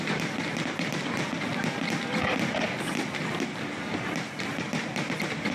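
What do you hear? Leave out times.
Fireworks display: aerial shells bursting, with many sharp pops and crackles following one another in quick, irregular succession.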